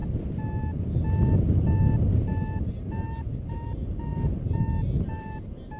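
Paragliding variometer beeping its climb tone, short high beeps about two a second, pausing briefly near the end: the glider is climbing in lift. Loud wind rush on the microphone underneath.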